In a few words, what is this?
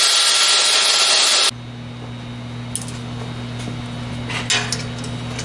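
angle grinder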